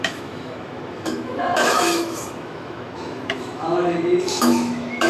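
An indistinct person's voice in a few short phrases, with several light clicks in between.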